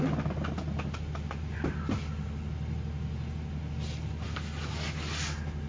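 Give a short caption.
Cardboard being handled, rustled and scraped in short strokes, with a few sharp clicks, over a steady low hum.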